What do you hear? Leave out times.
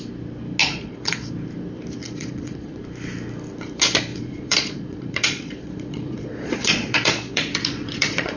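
Irregular clicks and crackles of a clear plastic film being handled, peeled and pressed onto the back and edges of an iPhone, over a faint steady hum.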